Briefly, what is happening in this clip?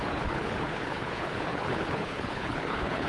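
Heavy rain pouring down steadily, a dense, even hiss with no let-up.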